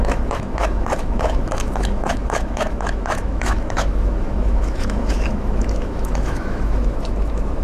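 Close-miked crackling and clicking of a raw marinated crab's shell being pulled apart and picked clean by fingers. The clicks come quickly, about three or four a second, for the first four seconds, then thin out.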